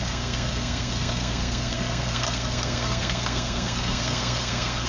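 Ground beef and vegetable mixture sizzling steadily in a frying pan while teriyaki marinade is poured over it, with a few small pops.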